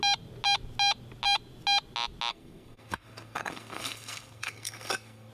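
Fisher F19 metal detector beeping repeatedly as it is swept over a buried target, about a dozen short beeps at one pitch. A bit past halfway come a sharp click and several scraping strokes of a hand digger cutting into the soil.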